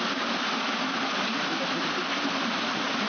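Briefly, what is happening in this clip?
Steady rushing of water from a water wheel and a river.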